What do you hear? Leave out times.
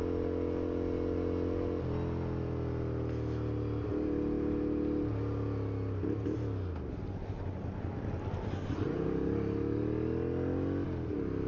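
Ducati motorcycle's engine running under way.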